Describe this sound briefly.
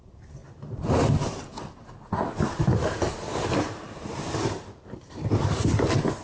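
Cardboard package being wrestled open by hand: short spells of scraping and rustling cardboard and packing.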